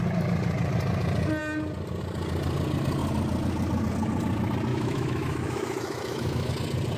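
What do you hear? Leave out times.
CC203 diesel-electric locomotive pulling a passenger train out of the station, its diesel engine running loud and low as it passes close by.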